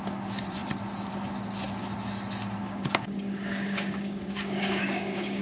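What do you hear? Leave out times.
Low steady hum with faint rustling and handling noises.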